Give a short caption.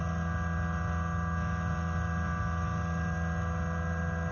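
CNC vertical mill's spindle driving a face mill through a metal block, cutting steadily: a high whine of several steady tones over a low hum, unchanging throughout.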